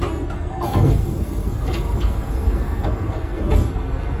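Passenger doors of a Hankyu 7300 series train sliding open at a station stop, over the low rumble of the car. There is a thump about a second in and another near the end.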